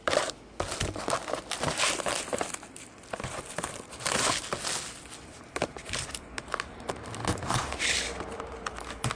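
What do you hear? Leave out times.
Plastic shrink-wrap on a trading-card box being snipped with scissors and torn away, crinkling in irregular rustles. This is mixed with scrapes and small clicks as the cardboard box is slid out and handled.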